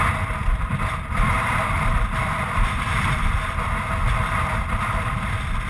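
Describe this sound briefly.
Wind buffeting the microphone of a helmet-mounted action camera: a steady, unbroken rush of noise, heaviest in the low end.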